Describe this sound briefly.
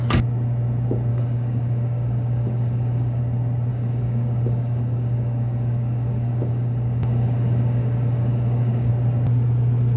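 Cooking sounds.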